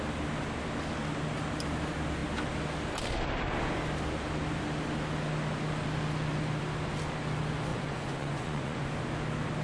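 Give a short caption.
Steady low mechanical hum throughout.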